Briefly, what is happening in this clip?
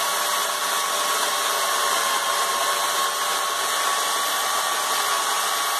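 A few scattered clicks and knocks of handling.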